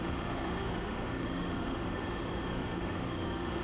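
Steady low machine hum with a light hiss, unchanging throughout, with no knocks or clicks.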